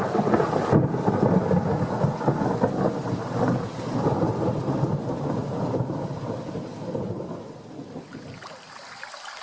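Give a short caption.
Thunderstorm.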